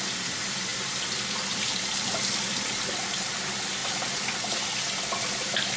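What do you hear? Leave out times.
A kitchen faucet running steadily, rinsing a Keurig charcoal water filter pod under the stream.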